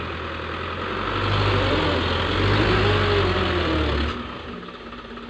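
Loaded dump truck's diesel engine revving hard as the truck strains to drive its rear wheels out of deep mud, its pitch rising and falling twice. About four seconds in, the revs drop back to a steady idle.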